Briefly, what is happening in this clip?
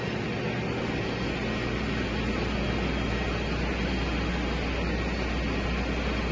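Walk-behind concrete floor grinder grinding a concrete floor while a 4.0 kW three-phase industrial dust extractor sucks up the dust through a hose: a loud, steady machine roar.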